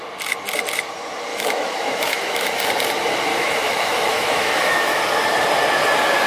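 A JR East E233 series commuter train passing close, its running noise growing steadily louder, with sharp clacks as the wheels cross rail joints about half a second in and again a couple of seconds later. A faint, slightly falling electric whine from its Mitsubishi IGBT-VVVF inverter runs under the rumble.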